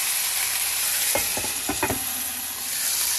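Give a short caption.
Pork chops sizzling steadily as they fry in a nonstick frying pan, with a few sharp clicks of the tongs against the pan as the chops are turned over.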